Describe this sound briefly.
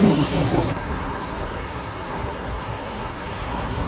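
Atlantic surf breaking and washing up the beach in a steady rush, with wind buffeting the microphone in several loud gusts.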